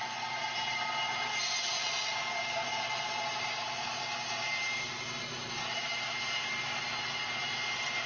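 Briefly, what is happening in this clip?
Bandsaw ripping a mahogany board fed flat across its table: a steady machine noise with a thin high whine, the cutting sound swelling and easing as the board is pushed through.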